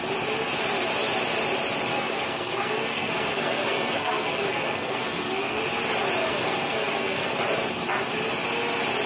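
Compressed-air spray gun spraying wood finish, with a steady air-compressor noise underneath; a sharper hiss of spraying from about half a second in lasts about two seconds. A few sharp clicks, and a faint tone that rises and falls about every two seconds.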